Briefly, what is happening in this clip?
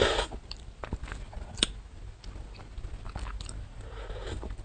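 A person slurping spicy noodle-soup broth from a wooden spoon, close to the microphone.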